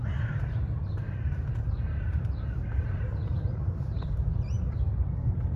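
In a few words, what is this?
bird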